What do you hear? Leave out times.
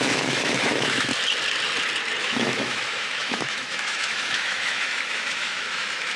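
HO scale model freight train rolling along the track.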